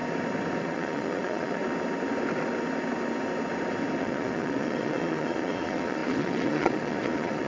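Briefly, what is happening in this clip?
Steady running noise inside a moving passenger train carriage.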